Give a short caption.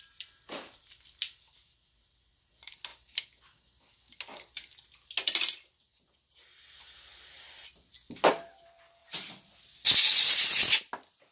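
Small parts of a Mikuni carburetor's fuel assist pump being handled and taken apart: scattered clicks, knocks and rubbing of metal and plastic.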